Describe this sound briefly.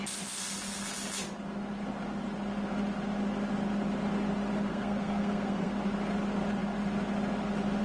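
Arc welding a sheet-steel floor patch panel into a pickup cab: a steady crackling buzz from the arc.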